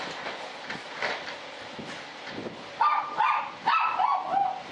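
A dog barking: several short, high barks in quick succession over the last two seconds, over a steady hiss.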